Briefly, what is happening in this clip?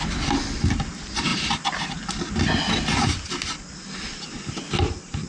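Hands working a rubber seal onto a black plastic RV waste tank valve body: faint rubbing and handling noise with scattered small clicks and taps.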